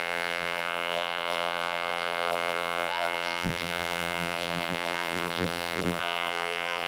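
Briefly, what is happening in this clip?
Many voices chattering in a reverberant sports hall, with a ball bouncing on the court floor a few times.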